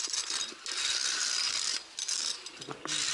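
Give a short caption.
Via ferrata carabiners clicking and scraping along the steel safety cable as a climber moves along it.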